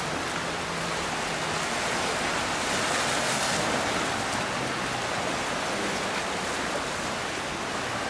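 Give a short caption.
Waves and surf rushing, with the low drone of a boat engine underneath and wind buffeting the microphone.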